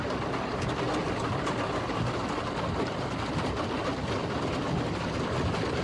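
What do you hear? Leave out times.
Road traffic in heavy rain.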